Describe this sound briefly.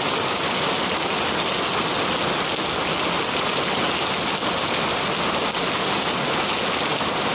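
Rain falling on a car's roof and windshield, heard from inside the cabin: a steady hiss with scattered ticks of single drops.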